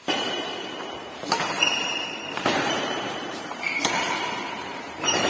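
Badminton rally: racket strings hit the shuttlecock five times, about once every second and a quarter. Each sharp hit echoes in the large bare hall.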